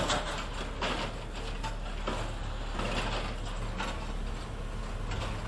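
JCB backhoe loader's diesel engine running steadily while its bucket knocks down a masonry building, with repeated crashes and clatter of falling debris.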